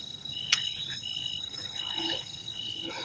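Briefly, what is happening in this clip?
Night insects, crickets, calling.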